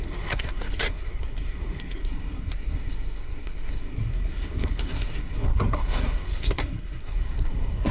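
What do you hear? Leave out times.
Inside a Ram pickup truck's cab.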